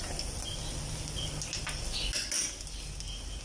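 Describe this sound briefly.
Quail eggs sizzling faintly in the cups of an electric non-stick egg pan, with a handful of sharp clicks and scrapes of a utensil working in the pan.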